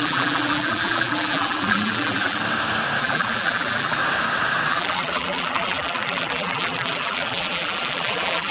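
Concrete pump running steadily as concrete discharges from its hose.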